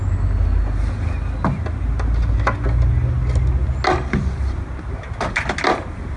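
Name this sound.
satellite dish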